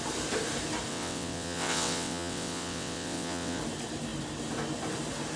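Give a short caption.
Burgers sizzling over the flames of a gas grill, a steady hiss with a low hum under it. Occasional sharp clicks and scrapes come through it.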